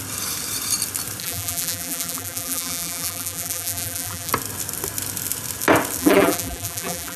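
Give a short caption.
A wooden spoon stirs simmering harira soup in a stainless steel pot, over a steady low hiss.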